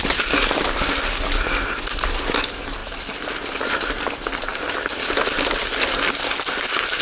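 Mountain bike riding over a dirt trail strewn with dry leaves: irregular crunching and crackling from the tyres, with scattered clicks and rattles from the bike. It is louder for the first couple of seconds, then eases.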